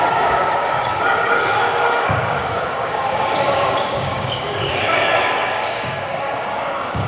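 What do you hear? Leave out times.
Volleyball being played in a large echoing gym: sharp knocks of hands hitting the ball and the ball striking the hardwood floor, among the players' distant calls and chatter.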